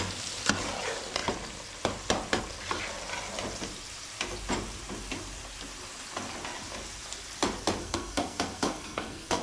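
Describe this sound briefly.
Food frying in oil in a metal pan, a steady sizzle with scattered clicks.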